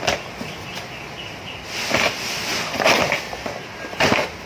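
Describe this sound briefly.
Brown paper bag crinkling and rustling in irregular bursts as cats shift under it and paw at it, with a few sharper crackles.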